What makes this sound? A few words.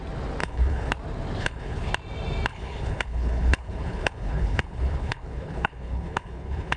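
hammer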